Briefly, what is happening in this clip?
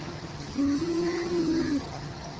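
Steady rain falling, heard as an even hiss of noise.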